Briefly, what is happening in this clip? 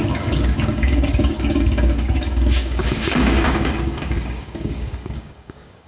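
Vintage 1970s Kohler floor-mount toilet flushing. A couple of faint clicks.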